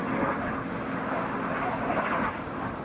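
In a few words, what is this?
jet aircraft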